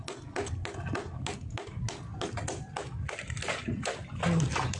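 A metal bar striking and chipping at oyster shells on an oyster-encrusted post: sharp clicking taps, about three or four a second, with a louder, duller knock about four and a half seconds in.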